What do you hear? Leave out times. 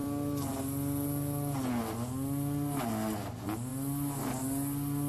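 Small electric motor of a hand-held garden tool running steadily.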